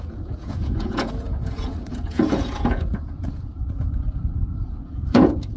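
Broken bricks thrown by hand into a metal wheelbarrow: scattered clunks and scrapes of masonry on the steel tray, the loudest clang near the end, over a steady low rumble.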